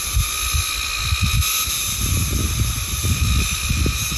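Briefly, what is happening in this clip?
A steady chorus of forest insects, several shrill high tones held without a break.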